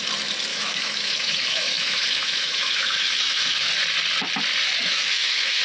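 Beef deep-frying in hot oil in a wok: a steady sizzle that slowly grows louder, with one short knock about four seconds in.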